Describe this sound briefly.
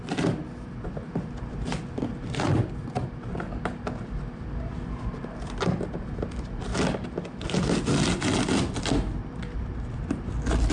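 A cardboard shipping box being torn open by hand: irregular sharp rips, clicks and knocks of tape and flaps giving way.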